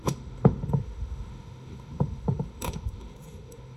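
About six sharp metallic clicks and taps, two close together near the start and three more a little after halfway: needle-nose pliers working at a chainsaw's piston and wrist pin against the metal parts.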